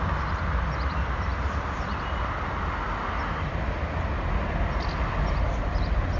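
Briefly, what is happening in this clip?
Outdoor trackside ambience.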